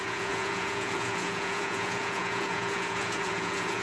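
A 3/4 HP centrifugal water pump running steadily with a constant hum, its discharge pouring a strong stream of water that splashes into a tub. The pump is priming and drawing water well, now that it turns in the correct clockwise direction.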